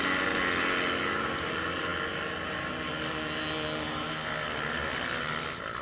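A pack of motocross bikes revving hard and accelerating off the start line together, towing skiers on ropes, their engines rising in pitch as they pull away. There is a short louder burst near the end.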